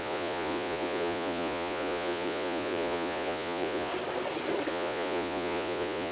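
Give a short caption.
Shallow creek running over rocks: a steady, faint rush of flowing water.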